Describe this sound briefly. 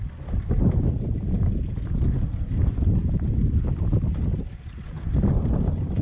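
Wind buffeting the microphone in an open boat on choppy lake water, a heavy, uneven rumble with waves lapping at the hull.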